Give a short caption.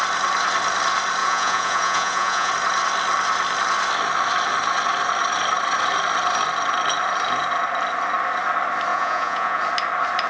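Elliott Victoria horizontal milling machine running, its arbor-mounted disc cutter taking a steady cut through aluminium.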